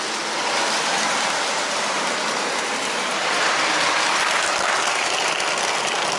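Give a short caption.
Lionel toy train running on three-rail steel track, heard close up: a steady rolling rumble and whir of wheels and electric motor.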